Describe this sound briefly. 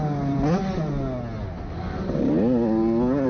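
An 85cc two-stroke motocross bike's engine, heard from on board, revving hard.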